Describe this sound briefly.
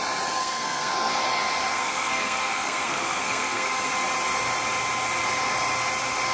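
Heat gun blowing steadily while heating a decal, a continuous rush of air with a steady fan-motor whine.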